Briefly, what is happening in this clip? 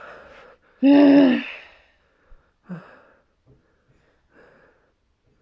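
People sighing and gasping with heavy out-breaths.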